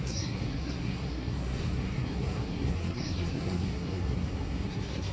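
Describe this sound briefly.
Outdoor background.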